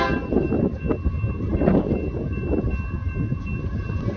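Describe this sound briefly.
Union Pacific locomotive's air horn sounding as the train approaches.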